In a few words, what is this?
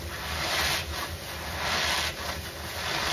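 sponge squeeze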